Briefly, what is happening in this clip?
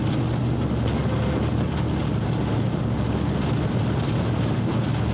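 Dirt-track Crate Sportsman race car's crate V8 engine heard from inside the cockpit, fading in and running at a low, steady pace.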